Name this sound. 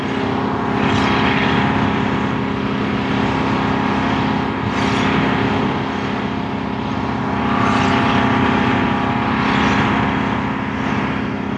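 diesel engine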